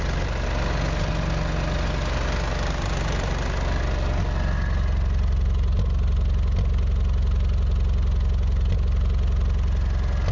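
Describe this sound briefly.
International tractor engine idling steadily.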